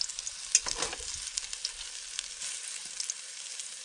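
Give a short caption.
Peeled eggplant slices sizzling in hot oil in a frying pan, a dense steady hiss full of small crackles and pops, with a low rumble underneath.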